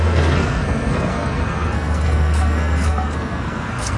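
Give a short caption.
Steady low rumble of road traffic passing close by.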